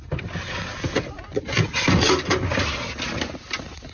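A portable chest fridge being pulled out on its slide-out tray from under a wooden cabinet: a sliding rumble with a few sharp knocks, the loudest about two seconds in.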